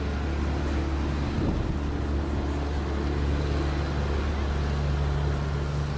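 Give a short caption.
An engine running steadily with an even low hum, over the noise of road traffic passing.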